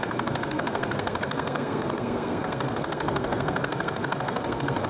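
ALPHA LASER ALFlak laser welder firing rapid pulses into an injection mold's engraving. It makes an even train of sharp snaps, about ten a second, with a half-second break about two seconds in.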